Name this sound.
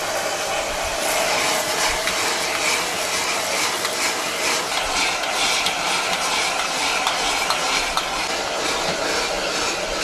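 wok stir-frying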